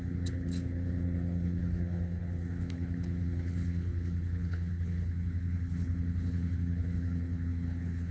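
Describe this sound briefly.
Steady electric motor hum, most likely the 996 Turbo spoiler's hydraulic pump running while the system is bled.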